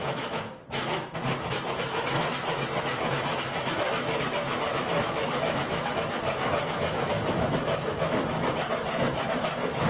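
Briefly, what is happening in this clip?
Hilda die grinder with a friction cut-off disc cutting through the sheet-steel top of a filing cabinet.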